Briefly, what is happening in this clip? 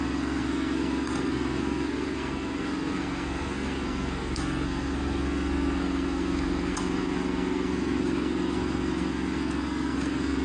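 Steady low hum like a fan running, with four light, sharp clicks of small plastic toy pieces handled by gloved fingers.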